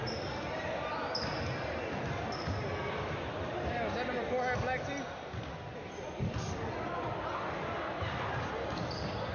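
Several basketballs bouncing on a hardwood gym floor during warmups, with short high squeaks now and then, in a large echoing gym.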